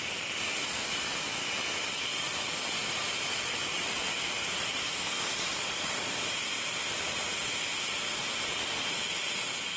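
Dental handpiece drilling a pilot hole down the tooth root for the Benex extraction screw, together with the suction tube, making a steady hiss that eases slightly near the end.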